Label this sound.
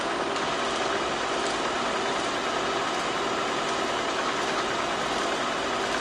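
film projector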